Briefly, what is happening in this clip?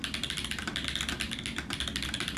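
Mechanical keyboard built with Moyu switches, Zeal stabilisers and an aluminium plate, being typed on steadily.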